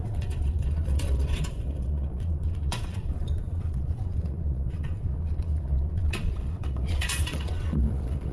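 Scattered metallic clicks and light clatter from a metal wall-mounted kiosk enclosure being handled, its security-key lock just turned open. The sharpest click comes about six and a half seconds in, followed by a dull thump, over a steady low rumble.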